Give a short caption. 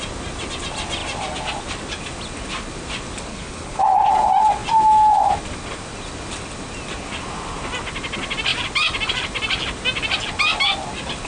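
Male Chinese painted quail calling.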